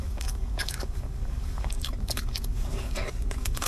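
Close-miked eating sounds of a person chewing spoonfuls of soft cake: irregular wet mouth smacks and clicks.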